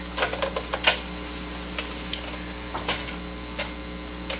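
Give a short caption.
Steady electrical hum with faint clicks of a corded telephone handset being handled and dialed.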